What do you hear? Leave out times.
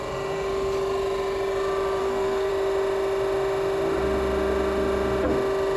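Estarta 312 centerless grinding machine running: a steady humming whine.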